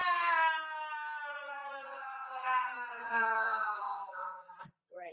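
A woman's long, loud "ah!" howl in yoga's lion's pose: a forceful voiced exhalation held for about five seconds, starting loudest and sliding slowly down in pitch, then a short vocal sound just after it ends.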